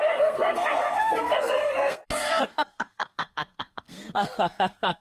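Laughter mixed with a dog's vocalizing: a wavering pitched sound for about two seconds, then a quick run of short bursts, about four a second.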